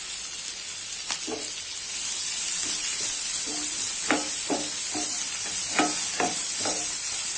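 Chopped onions sizzling steadily in melted butter in a nonstick frying pan while a wooden spatula stirs them, with a series of short knocks and scrapes against the pan that come more often in the second half.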